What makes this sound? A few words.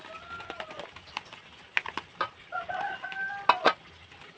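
chicken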